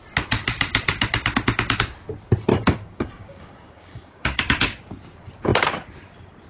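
A hammer knocking on the wooden frame of a handmade tricycle: a fast run of light taps, about ten a second, then three short groups of harder strikes.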